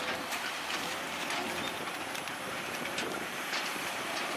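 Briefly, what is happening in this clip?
Komatsu PC210 hydraulic excavators' diesel engines running under load while digging wet sand and mud, with scattered knocks and scrapes from the bucket working the ground.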